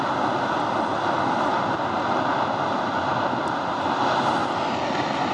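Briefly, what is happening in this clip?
Large ice avalanche cascading down a steep rock face onto a glacier.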